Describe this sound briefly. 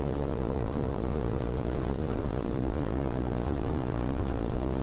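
Motorcycle engine running at a steady cruise under heavy wind rush on the bike-mounted microphone.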